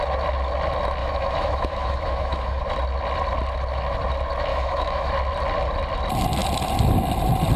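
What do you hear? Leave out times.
Wind rushing over the microphone of an action camera on a recumbent trike moving fast on pavement, with a steady rolling hum.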